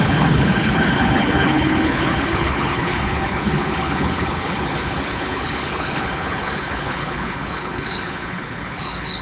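V-set double-deck electric train pulling away from the platform, its wheels and running gear rumbling with a thin whine over it, fading steadily as it departs.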